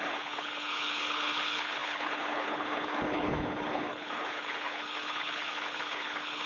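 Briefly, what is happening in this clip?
Light aircraft's engine and propeller droning at a steady pitch in flight, with wind buffeting the microphone in uneven gusts.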